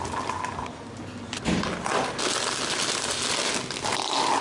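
Clear plastic bag crinkling and rustling in the hands as chocolate-covered popcorn is tipped out of it into a coconut-shell bowl, in irregular bursts of crackle about two seconds in and again near the end.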